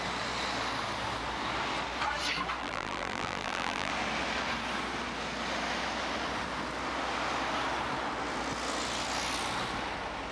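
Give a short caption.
Traffic on a city street: a steady wash of passing vehicles.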